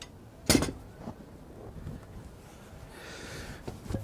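Handling noise from a heavy crossbow and its windlass gear: a single sharp knock about three quarters of a second in, then a soft scraping rustle a little after three seconds.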